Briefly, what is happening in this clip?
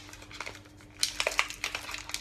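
Wrapper on a block of cheese crinkling as it is handled and peeled open, in irregular bursts, ready for grating.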